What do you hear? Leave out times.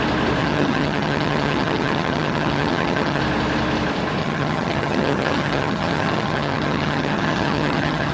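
Tractor diesel engine idling steadily.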